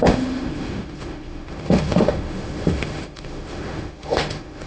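A few soft taps and brushing sounds, about five in all, as a hand strokes a cat lying on a hard floor. A faint steady hum stops about a second in.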